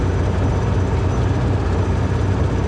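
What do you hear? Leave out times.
Deutz D 6006 tractor's diesel engine running steadily under way, driving the PTO spreader.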